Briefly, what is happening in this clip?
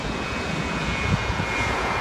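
Jet engines of an Airbus A320-family airliner running at taxi power: a steady rushing noise with a low rumble beneath and a high whine that slowly falls in pitch as the aircraft rolls past.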